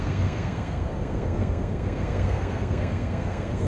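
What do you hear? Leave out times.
Wind buffeting the microphone of an action camera carried on a tandem paraglider in flight: a loud, steady low rumble.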